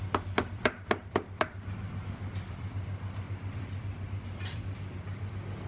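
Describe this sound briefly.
Meat cleaver chopping roast chicken on a thick wooden chopping block.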